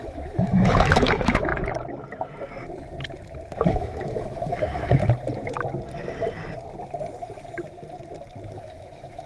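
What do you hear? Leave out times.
Scuba regulator breathing heard underwater.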